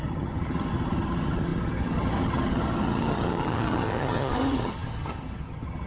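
Jawa Perak motorcycle's single-cylinder engine running under way, rising in pitch as it revs about two and a half seconds in, then dropping back.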